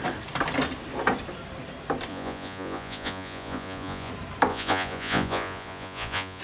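Irregular light clicks and taps of metal hardware as a bar drawer pull is fitted to a cabinet drawer front, its screws worked in by hand from inside the drawer. A few louder knocks come about four and a half seconds in.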